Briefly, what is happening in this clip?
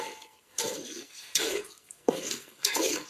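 Metal spoon scraping and stirring lumps of jaggery in water in a metal bowl, dissolving the jaggery to make syrup.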